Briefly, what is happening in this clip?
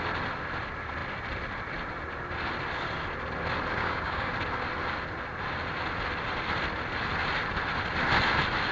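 Honda PCX scooter's single-cylinder four-stroke engine running steadily while riding, mixed with wind and road noise.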